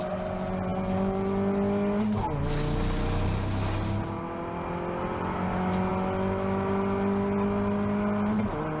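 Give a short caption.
Toyota Vios race car's four-cylinder engine heard from inside the cabin, pulling hard with its pitch climbing steadily.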